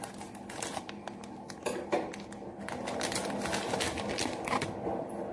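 Scissors snipping through a plastic popcorn packet, a string of sharp clicks and snips, with the plastic packaging crinkling as it is opened and handled, more continuously in the second half.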